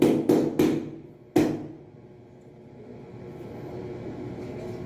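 Large wall tile being slapped by hand to bed it into its adhesive: about four quick, loud knocks in the first second and one more about one and a half seconds in, then a steady low background.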